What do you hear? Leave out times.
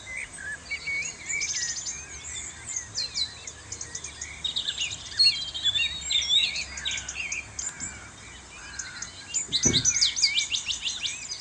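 Several songbirds singing and chirping, with quick overlapping high calls and trills throughout.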